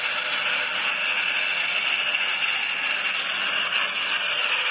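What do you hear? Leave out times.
Steady hiss, like static, from an old film's soundtrack played through laptop speakers.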